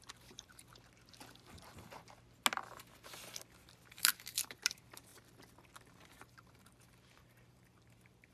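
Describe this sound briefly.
Raccoons crunching and chewing dry food.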